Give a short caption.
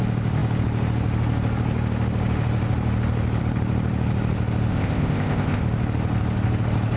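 A small boat's engine running steadily while underway: an even, low drone that does not change, over the wash of the water.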